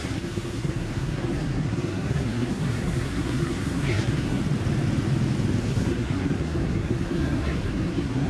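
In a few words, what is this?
rumble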